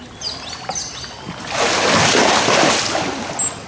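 Birds chirping briefly, then a water splash lasting about a second and a half, loudest a little over two seconds in.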